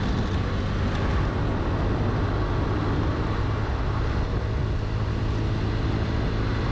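Motorbike riding along a road: a steady low engine hum under an even rush of wind and road noise, without change.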